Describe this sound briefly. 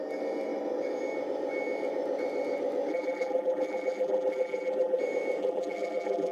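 Recorded diesel truck engine played by the sound module of a 1/14 scale RC Scania tractor truck.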